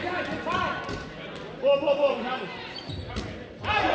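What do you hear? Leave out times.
Rubber dodgeballs being thrown and smacking off the wooden gym floor and walls again and again, amid players' shouts and chatter echoing in a large hall.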